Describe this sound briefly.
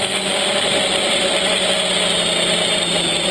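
FPV quadcopter's electric motors and propellers whirring, heard close up from the camera on board.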